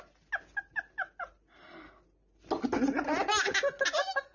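A baby laughing: a few short giggles, then a longer run of laughter starting about two and a half seconds in.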